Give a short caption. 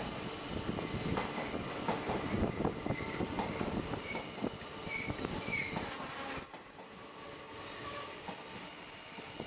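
Twilight Express sleeper train pulling into a station: a rumble of wheels on rails builds as the coaches roll past.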